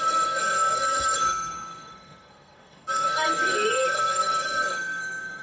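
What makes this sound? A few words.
telephone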